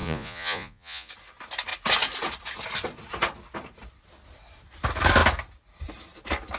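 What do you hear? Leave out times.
Small plastic storage boxes being handled and slid back into a toolbox locker.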